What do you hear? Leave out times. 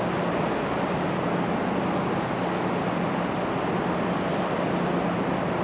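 Steady, loud mechanical drone with hiss, unchanging throughout, carrying a faint constant hum.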